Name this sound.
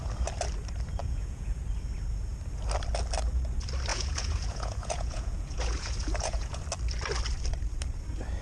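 fishing line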